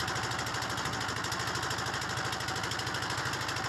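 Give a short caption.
Engine of a river boat running steadily at a constant speed.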